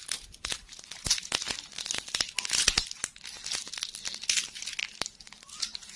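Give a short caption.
Crinkly wrapper being peeled and torn off a ball lollipop by hand.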